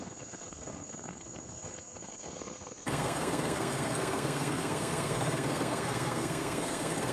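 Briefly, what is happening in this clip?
Aircraft and flight-deck noise from a warship.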